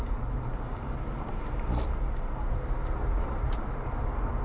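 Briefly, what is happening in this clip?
Steady low rumble of road and tyre noise heard inside a moving car's cabin on a wet highway.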